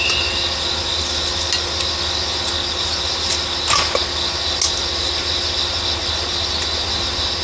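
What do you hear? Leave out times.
A steady high-pitched insect drone over the low hum of a JNR 169 series electric train standing at the platform.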